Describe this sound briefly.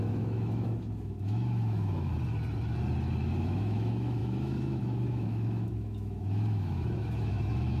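Off-road vehicle's engine running under load on the trail.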